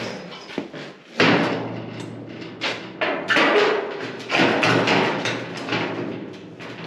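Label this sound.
planishing hammer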